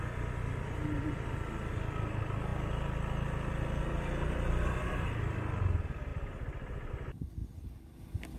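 Motorcycle being ridden, its engine and road noise steady. The sound drops away abruptly about seven seconds in, leaving a quieter background with a few faint clicks.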